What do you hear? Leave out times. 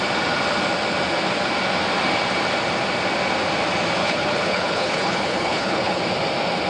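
Boeing 737 jet engines running at taxi power: a steady rush of engine noise with a faint, even whine over it.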